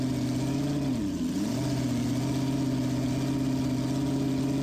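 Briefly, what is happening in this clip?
Supercharged alcohol-burning 484 Keith Black Hemi idling with a steady tone, its revs dipping briefly a few times.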